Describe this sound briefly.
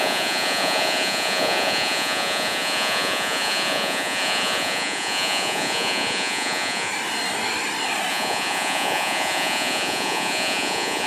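Handheld vacuum cleaner running steadily with a high whine, its narrow nozzle drawn over a cat's fur to suck up loose shed hair.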